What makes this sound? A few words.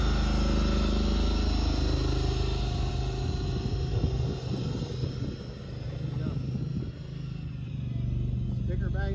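engine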